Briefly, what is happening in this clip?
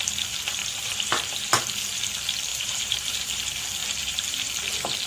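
Tomato, onion, garlic and ginger frying in a pan with a steady sizzle.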